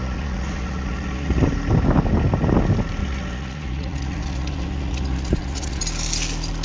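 A John Deere 1025R compact tractor's three-cylinder diesel idling steadily. A burst of scraping and knocking comes about one and a half seconds in and lasts about a second and a half, and short shovel scrapes in dry dirt come near the end.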